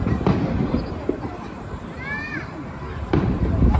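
Aerial firework shells bursting: two sharp bangs, one about half a second in and another near the end, with crowd voices between them.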